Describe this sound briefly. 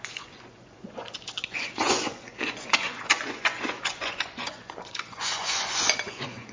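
A person biting and chewing mouthfuls of red-braised lamb rib meat with rice, in clusters of chewing clicks and smacks with louder bites now and then.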